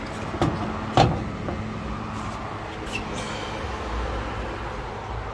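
Hard plastic knocks and clicks from a Ryobi battery fan's casing as it is lifted off a ceiling hook and handled: two sharp knocks about half a second in, the second louder, then a few fainter clicks, over a steady low hum.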